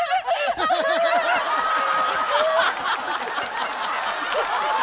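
Studio audience laughing: a burst of laughter early on that spreads into a dense wash of crowd laughter and noise.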